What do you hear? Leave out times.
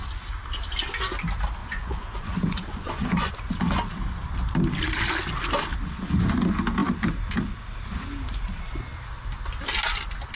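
Water poured from a plastic jug into a metal pot, trickling and splashing as raw chicken pieces are rubbed and washed by hand in it.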